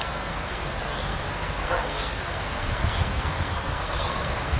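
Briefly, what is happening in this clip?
Wind rumbling on the microphone.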